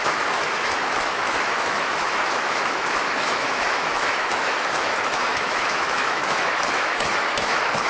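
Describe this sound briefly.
Concert audience applauding steadily.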